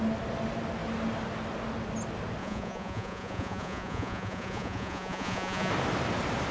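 Ocean surf breaking and washing over rocks, a steady rush of sea noise that swells louder about five and a half seconds in.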